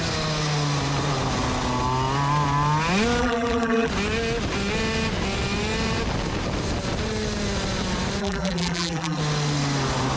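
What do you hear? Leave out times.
Onboard sound of a 125cc KZ two-stroke shifter kart engine at racing speed, the revs falling away into corners and rising again on the straights, with three sharp jumps in pitch through gear changes. The clutch is dragging, which the driver says cost about half the engine's power and overheated it.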